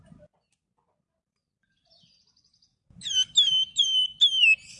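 Javan fulvetta (wergan Jawa) singing a phrase of five clear whistled notes, each one dipping and then holding its pitch, starting about two and a half seconds in after a quiet stretch. A faint buzzy trill comes just before the phrase.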